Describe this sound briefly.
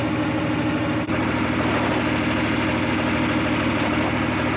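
John Deere tractor's diesel engine idling steadily, left running while the spreader is unhooked.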